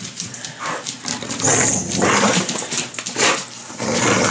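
A dog making short noises, several in a row, starting about two seconds in.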